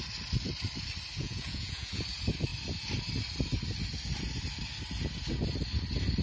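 Battery-powered Thomas toy train running on blue plastic toy track, its small motor whirring under a steady, uneven clicking and rattling of the wheels and wagons over the track joints. It grows a little louder near the end.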